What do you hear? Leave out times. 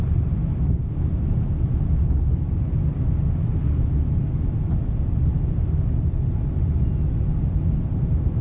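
Boeing 787 Dreamliner's jet engines at takeoff thrust, heard from inside the cabin.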